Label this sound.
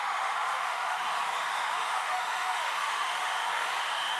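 noise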